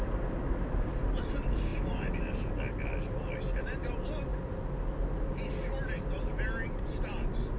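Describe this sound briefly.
Road and engine noise inside a moving car's cabin.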